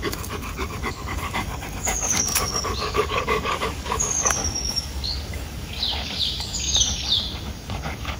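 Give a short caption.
Golden retriever panting, with wild birds calling.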